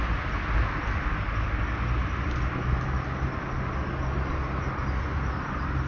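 Steady outdoor ambience: a low rumble with a soft hiss, and a faint high chirp near the start and again near the end.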